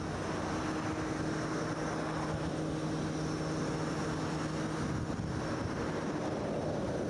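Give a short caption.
A vehicle engine running steadily with an even hum, over a continuous wash of motorway traffic noise.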